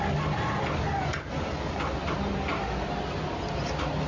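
Meat cleaver chopping through country chicken on a wooden chopping block: a few sharp chops, the loudest about one and a half seconds in, over a steady low hum.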